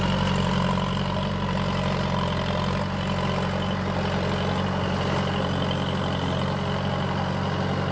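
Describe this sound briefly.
Heavy diesel engine of earthmoving machinery running steadily.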